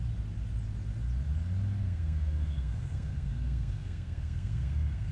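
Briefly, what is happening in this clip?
Low rumble of off-road 4x4 engines climbing a dirt track.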